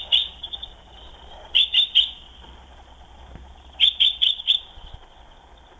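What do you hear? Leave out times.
Female common chaffinch calling.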